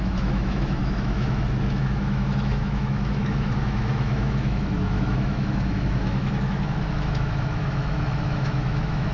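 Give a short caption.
Ursus 1224 tractor's six-cylinder diesel engine running steadily under way, heard from inside the cab.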